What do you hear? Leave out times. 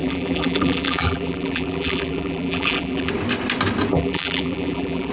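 Irregular light clicks and taps of hands and a screwdriver working on the metal chassis and parts of a battery charger during disassembly.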